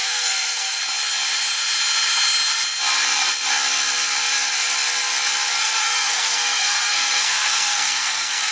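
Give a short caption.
A benchtop milling machine runs steadily while its face-milling cutter skims the surface of a mild steel block.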